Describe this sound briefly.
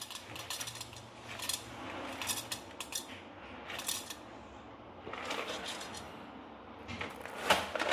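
Whole coffee beans poured from a bag into a small dosing cup on a scale.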